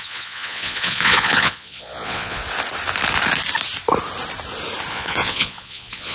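Young African elephant calf tearing up and munching long grass close by: crisp ripping and rustling in irregular bursts.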